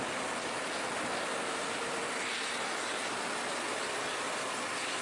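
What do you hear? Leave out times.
Vehicles driving fast on a highway: a steady engine drone mixed with tyre and wind noise, heard from a moving vehicle close behind buses.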